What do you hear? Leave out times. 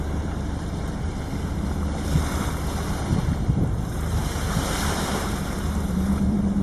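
Small waves washing on a sandy beach, with wind rumbling on the microphone.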